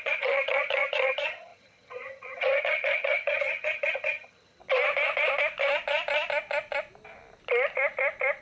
綠屋民宿, 桃米里 Taiwan - Frogs chirping
Frogs chirping, Ecological pool
Zoom H2n MS+XY